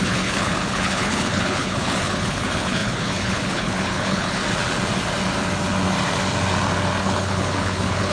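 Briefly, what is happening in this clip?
Helicopter turbine engine running steadily on the ground with a continuous hum.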